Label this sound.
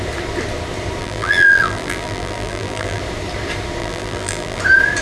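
kitten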